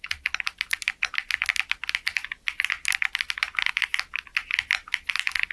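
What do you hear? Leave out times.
Typing on an SPM AL66A full-aluminium 66-key mechanical keyboard with high-PBT keycaps: a fast stream of key clacks.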